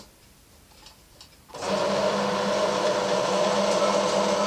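A pillar drill switches on abruptly about two seconds in and runs steadily, its twist bit boring a blind tapping hole into a grey cast iron block.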